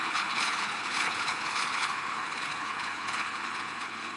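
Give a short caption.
Fendt 930 TMS tractor's six-cylinder diesel running under load while pulling a Krone ZX470 loader wagon that picks up cut grass.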